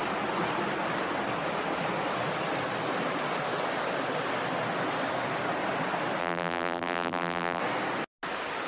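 Steady rushing roar of a nearby waterfall, very loud. It is broken by a split-second gap about seven and a half seconds in, after which it is slightly quieter.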